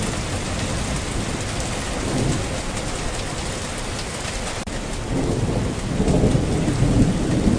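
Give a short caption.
Steady heavy rain hissing on surfaces, with low rolls of thunder rumbling under it that swell and fade several times.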